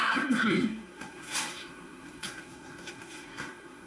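A man coughs for about the first second. After that there is only a faint steady hum, with a few light clicks.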